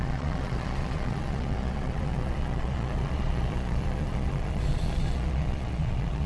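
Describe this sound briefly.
A diesel railcar train running past the platform with a steady engine rumble.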